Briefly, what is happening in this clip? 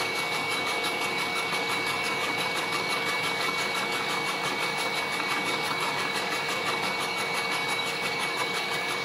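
Rockwell milling machine taking a steady facing cut in aluminium with a fly cutter: a steady whine with a fast, even pulse from the spinning cutter.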